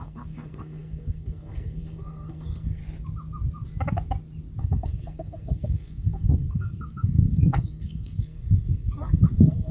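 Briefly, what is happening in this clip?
Backyard chickens clucking in short, scattered calls as they forage, over bursts of low rumbling noise.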